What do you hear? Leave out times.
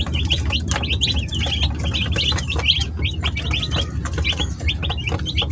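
A brood of broiler chicks peeping continuously, many high-pitched chirps overlapping, with a steady low hum underneath.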